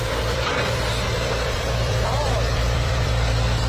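Hitachi excavator's diesel engine running steadily with a low hum as the machine crawls down a steep sandy slope on its tracks.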